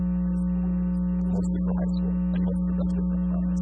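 Steady electrical mains hum from the sound system: one strong low tone with a stack of fainter steady tones above it, unchanging throughout.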